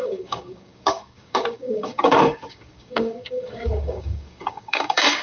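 Small plastic toy dishes and a doll clicking and knocking against a plastic toy kitchen as they are handled. A few light, separate clicks, with the loudest knock about halfway through.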